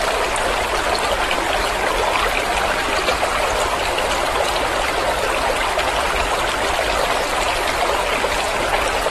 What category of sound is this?
Soundscapes > Nature